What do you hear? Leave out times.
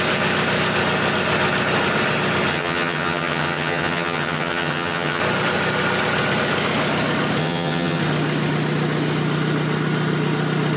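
Rover 25's 1.4-litre K-series four-cylinder petrol engine idling steadily.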